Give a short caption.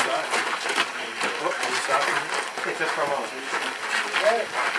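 Steady mechanical hum of cable car machinery, holding one pitch with an overtone.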